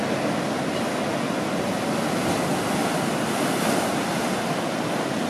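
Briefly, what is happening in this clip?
Ocean surf breaking and washing, a steady rush of white water.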